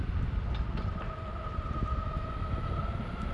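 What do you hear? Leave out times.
Metroboard electric skateboard riding over pavement.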